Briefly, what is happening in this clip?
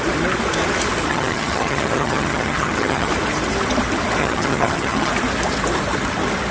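Steady rushing of flowing water, even and unbroken.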